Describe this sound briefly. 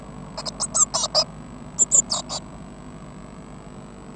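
Blue tit chicks near fledging calling in a nest box.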